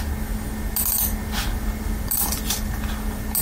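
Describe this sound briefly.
Sparse clicks of a computer keyboard and mouse, a few at a time, over a faint steady hum.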